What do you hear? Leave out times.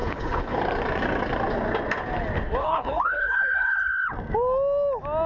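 Ride on the Hair Raiser floorless roller coaster heard from a seat in the train.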